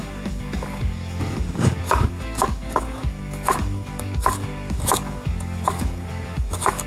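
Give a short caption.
Kitchen knife chopping garlic cloves on a wooden cutting board.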